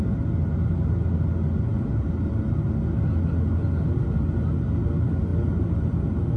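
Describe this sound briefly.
Dash 8-400 turboprop engines and propellers droning steadily, heard from inside the cabin with the landing gear extended on final approach: a loud, even low hum with a rush of air over it.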